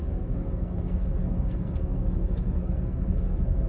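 Steady low hum inside a car's cabin, with a few faint light clicks.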